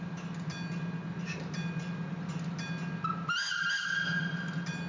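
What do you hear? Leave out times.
A Furka HG 3/4 rack steam locomotive running past with its train, a dense steady hiss of steam and running noise.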